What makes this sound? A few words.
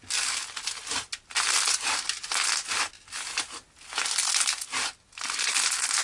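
slime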